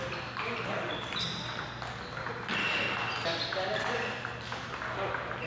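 Table tennis rally: the ball clicks sharply off paddles and the table, with more ball hits from neighbouring tables and voices echoing around a large hall. A louder burst comes about halfway through.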